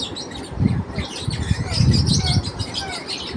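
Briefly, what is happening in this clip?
Birds chirping and twittering, with scattered small clicks and crunches of a rose-ringed parakeet's beak biting into corn on the cob, and irregular low rumbles.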